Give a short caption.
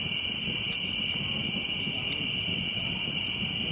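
Night cricket chorus.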